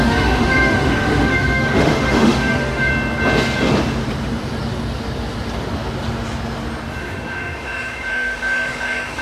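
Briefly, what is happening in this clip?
Commuter train of bilevel passenger coaches approaching and passing on the rails.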